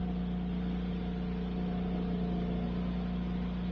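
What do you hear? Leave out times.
Wood-Mizer portable bandsaw mill's engine running steadily at a constant speed.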